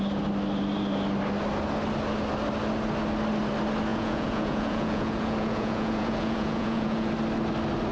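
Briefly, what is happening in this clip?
Yamaha GP1800R SVHO jet ski's supercharged four-cylinder engine running at a steady speed, its pitch holding with small dips, over a constant rushing hiss.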